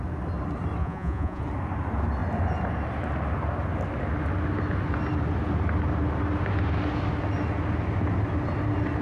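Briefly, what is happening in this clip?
A CSX intermodal freight train running along the river's far shore: a steady rumble with a low drone.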